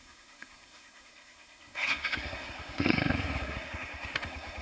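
Honda CRF230 dirt bike's single-cylinder four-stroke engine starting about two seconds in, revving once about a second later and settling into a steady idle.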